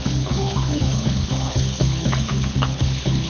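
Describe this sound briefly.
Sliced sausages, onion, tomato and bell peppers sizzling as they are stir-fried in a nonstick pan, with a wooden spatula scraping and tapping against the pan now and then. A steady low hum runs underneath.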